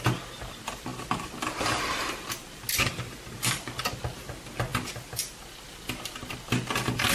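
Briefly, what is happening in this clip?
Irregular small clicks and taps of hands handling the opened plastic case of a Jumper T16 radio transmitter while its scroll-wheel circuit board is pressed back into its holder.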